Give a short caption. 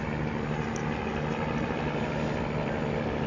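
A large passenger ship's engines running with a steady low drone as the vessel moves slowly past.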